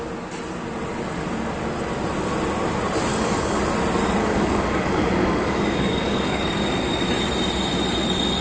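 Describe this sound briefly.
Passenger train pulling into a station behind a diesel locomotive: engine and rolling coaches grow louder as the train passes.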